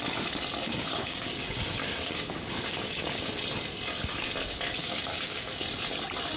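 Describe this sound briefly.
Steady outdoor hiss with a few faint pops and clicks scattered through it.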